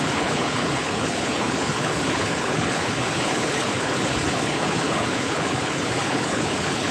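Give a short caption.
Rapids on the Clutha River, a broad, fast river, rushing over a rocky bed. The white water makes an even, unbroken rush that holds steady in level throughout.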